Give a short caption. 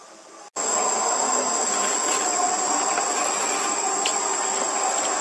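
Steady, high-pitched drone of an insect chorus over a dense layer of lower background noise.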